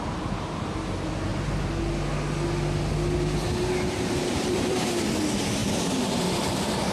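A bus approaching on the road: a steady engine hum, then from about halfway the tyre and road noise grows louder and the engine note drops as it slows.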